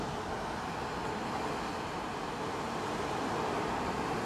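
Hurricane-force wind blowing steadily through trees, a loud, even rush with a low rumble underneath.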